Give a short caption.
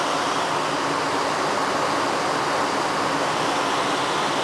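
Steady rushing of water as a Panama Canal lock chamber floods.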